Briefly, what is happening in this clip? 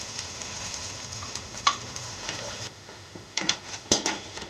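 Ponganalu (paniyaram) sizzling in the hollows of a paniyaram pan, with a wooden stick clicking and scraping against the pan as they are turned and lifted out.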